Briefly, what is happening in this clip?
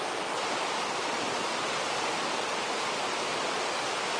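Waterfall cascading over boulders into a churning pool: a loud, steady rush of white water.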